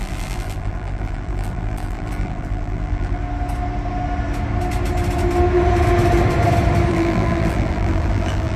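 Pickup truck engine running steadily as it backs a travel trailer, with a steady whine over the low rumble. It grows louder about halfway through, then eases slightly near the end.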